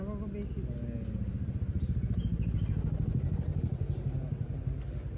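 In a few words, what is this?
motorcycle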